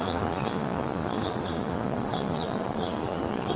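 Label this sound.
songbird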